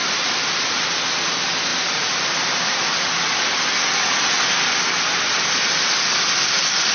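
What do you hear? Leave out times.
Several Lionel O-gauge toy trains running at once on three-rail track: a steady rushing rumble of wheels and motors, swelling a little now and then as trains pass close.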